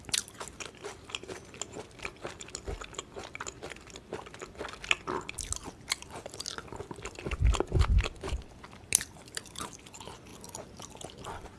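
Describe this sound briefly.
Close-miked eating of yukhoe (raw beef tartare) and its sides: steady chewing with wet mouth clicks and crunches. A few louder dull thumps come late on.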